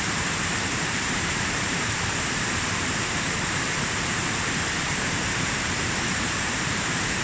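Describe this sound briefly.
Mountain cascade: white water tumbling over boulders in a steady, unbroken rush.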